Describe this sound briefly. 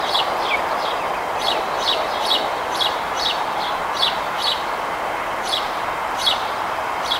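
Birds chirping.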